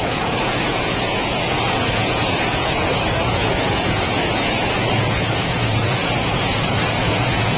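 Strong wind from a tornado passing close by: a steady, even rushing hiss that holds at one level throughout.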